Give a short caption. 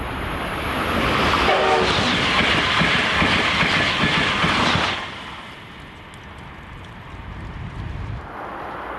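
Passenger trains passing through a station at speed, their wheels clattering on the rails. The sound comes in three loud passes broken by abrupt cuts.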